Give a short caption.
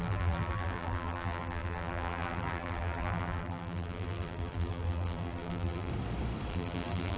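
Jet airliner engines.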